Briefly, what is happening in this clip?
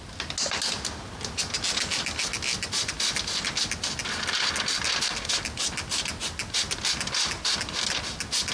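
Sheet of car window tint film crackling and scratching as it is handled and pressed onto the rear window glass.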